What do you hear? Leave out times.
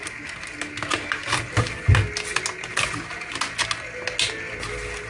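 A die-cut chipboard frame being pressed and pried out of its printed sheet: a run of small, irregular clicks and crackles of card working loose.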